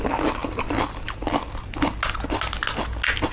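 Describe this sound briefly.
Close-miked crunching and chewing of pani puri (golgappa): crisp fried shells crack as they are broken open by thumb and bitten, with chewing between, and a few cracks are much sharper than the rest.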